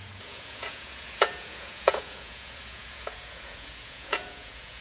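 Metal tongs clinking against a cast iron skillet as sliced peppers and onions are tossed, about six sharp, irregular clinks over a faint steady sizzle of the vegetables frying.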